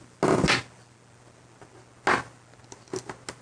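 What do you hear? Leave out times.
Handling noise from a plastic rubber-band loom and its bands on a wooden table: a few short rustles and clacks.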